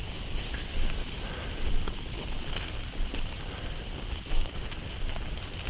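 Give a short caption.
Footsteps of people and a dog walking a leafy dirt trail, with scattered crunches and clicks, over a steady high insect drone. A low rumble from the moving body-worn camera runs underneath.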